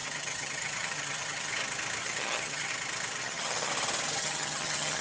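Diesel engine of a 1984 Toyota FJ60 Land Cruiser diesel conversion running steadily at low revs with no exhaust system fitted, pretty darn quiet.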